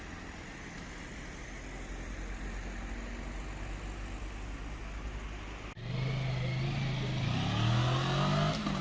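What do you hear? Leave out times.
Road traffic on a city street, a steady rumble of passing cars, with people's voices at times.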